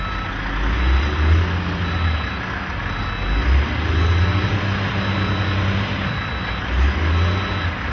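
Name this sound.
construction equipment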